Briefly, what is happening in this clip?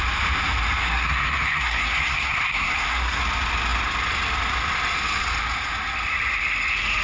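Go-kart engine running under way, mixed with a heavy, steady rumble of wind on the microphone.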